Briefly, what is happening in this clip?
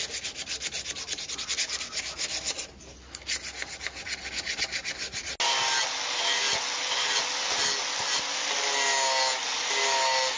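An angle grinder with a sanding pad shapes a wooden knife handle in repeated passes.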